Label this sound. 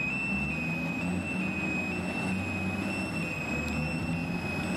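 container handler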